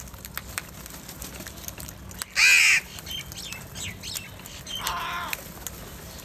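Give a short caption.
House crows cawing.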